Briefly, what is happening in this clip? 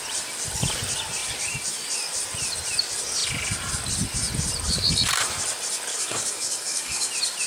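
Insects trilling steadily and birds chirping, broken by three sharp clicks.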